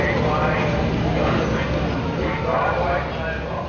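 Indistinct voices and general crowd bustle, with some clattering, fading out toward the end.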